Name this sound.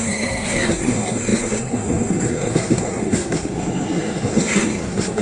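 passenger train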